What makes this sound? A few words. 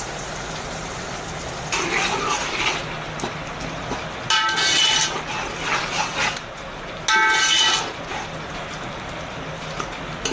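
ladle and pot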